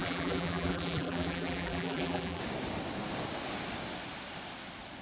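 Ocean surf breaking and washing up a sandy beach, a steady rushing of water that fades away gradually over the last couple of seconds.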